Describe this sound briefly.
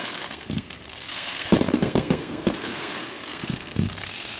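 Aerial fireworks display.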